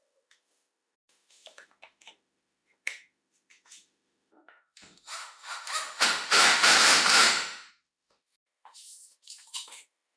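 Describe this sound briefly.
Small clicks and taps of plastic and metal chainsaw parts being fitted by hand during reassembly of the carburetor throttle linkage and handle.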